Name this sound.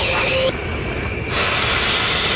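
crickets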